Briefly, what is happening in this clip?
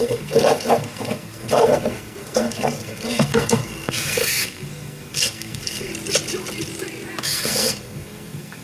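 Hobby servos of a homemade Arduino-controlled drawing arm whirring and buzzing in short, jerky, irregular bursts as the arm swings its pen around.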